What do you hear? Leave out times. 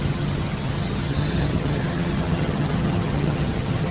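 Steady rain with rolling thunder.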